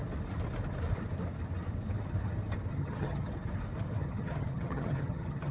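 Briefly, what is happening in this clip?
A vehicle's engine and tyre noise heard from inside the cab while it drives at a steady speed, a low, even hum with faint rattles. It swells briefly a couple of times.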